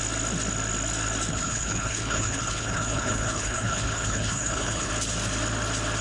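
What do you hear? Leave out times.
International Harvester 420 square baler running in the field while picking up hay, behind the tractor that drives it, with the tractor's engine under a steady load. The machinery drone stays even throughout, with a constant high whine over a low hum.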